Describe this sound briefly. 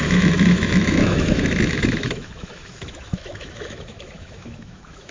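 Suzuki 9.9 hp outboard motor running at speed, with water spray hissing along the hull.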